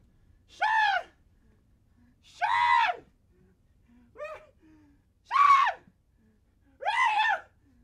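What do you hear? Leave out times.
A person screaming.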